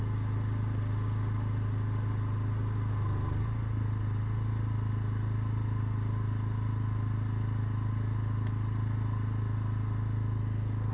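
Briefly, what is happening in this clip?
Drain jetting machine's engine running steadily at a constant low pitch, the jet not spraying.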